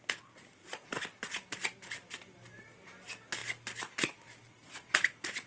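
A deck of tarot cards being shuffled by hand, overhand: an irregular run of crisp card slaps and flicks, several a second.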